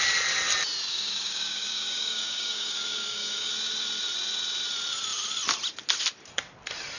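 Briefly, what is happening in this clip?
Cordless drill boring a hole through flat mild steel bar by hand.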